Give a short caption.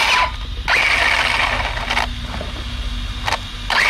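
Electric RC trophy truck's motor and drivetrain whining, the pitch rising and falling several times as it is throttled up, with short crunches and clicks of dirt and gravel in between.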